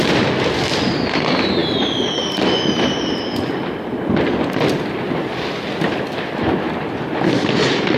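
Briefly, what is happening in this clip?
Fireworks and firecrackers going off in a continuous, irregular string of bangs and crackles.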